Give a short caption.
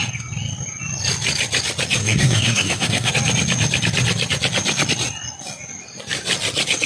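Wooden hand-drill spindle spun back and forth between the palms on a two-stick wooden hearth, making a fast rasping of wood grinding on wood.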